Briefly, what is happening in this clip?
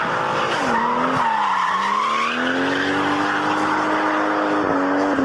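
Drift car in a long slide, its engine held at high revs while the rear tyres spin and squeal.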